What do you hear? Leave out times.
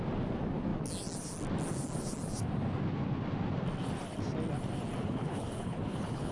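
Wind buffeting the microphone.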